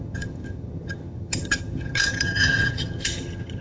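AR-15 charging handle being slid in the upper receiver and snapping into its groove: a series of small, scattered metal clicks and light scrapes, bunched together a little past the middle.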